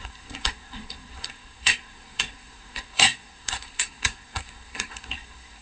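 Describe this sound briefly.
Lever pick and tension wrench working inside a brass Old English Squire 770 four-lever padlock, giving scattered small metallic clicks as the levers are set.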